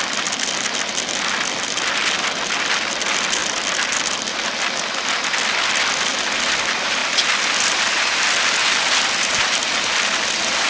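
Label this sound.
wind noise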